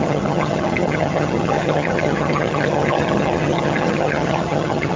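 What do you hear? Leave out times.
Vanilla extract poured from a plastic jug into an ice cream batch freezer, a steady trickle of liquid, over a low steady hum.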